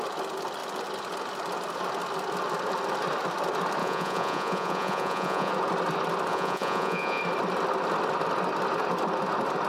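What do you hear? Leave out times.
Narrow-gauge steam train.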